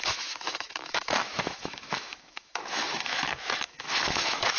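Irregular crackling, scraping and sharp knocks right at the microphone, from the camera being handled and moved around, with the loudest knocks about a second and a quarter in and near the end.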